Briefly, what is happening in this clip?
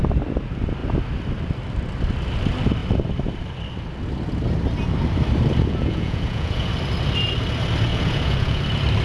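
Car driving on a road, heard from inside the cabin: steady engine and tyre noise.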